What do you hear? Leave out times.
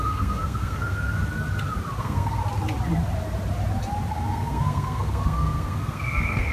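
A faint emergency-vehicle siren wailing.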